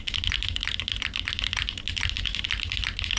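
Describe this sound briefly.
Continuous typing on a Mekanisk Klippe T mechanical keyboard with lubed NK Launch Cream linear switches, gummy o-ring mounted on a full aluminium plate, with GMK keycaps.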